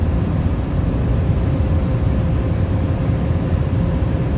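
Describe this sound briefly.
Steady low rumble of road and engine noise inside a car's cabin at highway speed.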